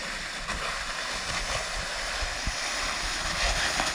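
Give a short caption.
Wind buffeting the microphone in gusts.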